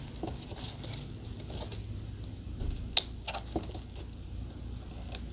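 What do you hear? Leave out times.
Scattered small clicks, taps and rustles of hands handling tape and the TV's panel connector, irregular throughout, over a steady low hum.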